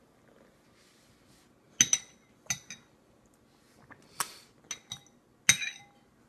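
A spoon clinking against a bowl: about eight sharp clinks in small clusters from about one and a half seconds in, the loudest ones ringing briefly.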